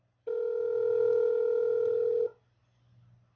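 Telephone ringback tone on the caller's line: one ring of a steady dual tone lasting about two seconds, heard while the outgoing call rings through before it is answered. A faint low line hum runs underneath.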